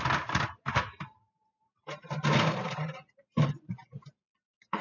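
Dishes clattering and clinking in a kitchen sink as they are hand-washed, in short irregular bursts of knocks and scrapes, with a short ringing note about one and a half seconds in.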